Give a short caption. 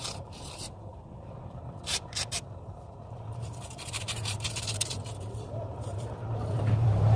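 Small mason's trowel scraping and tapping on fresh cement plaster while a leaf design is cut into a wall, heard as many short sharp clicks and scrapes.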